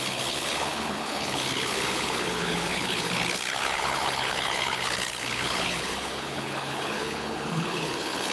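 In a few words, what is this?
skid steer engine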